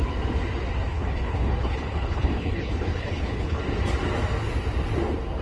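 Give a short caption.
Local electric train running on the line, heard from on board: a steady low rumble of wheels and motors with occasional faint rail-joint knocks.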